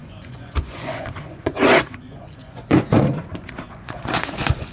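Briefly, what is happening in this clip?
Shrink wrap being torn and crinkled off a sealed hobby box of football cards.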